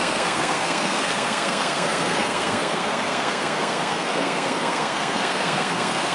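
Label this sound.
stream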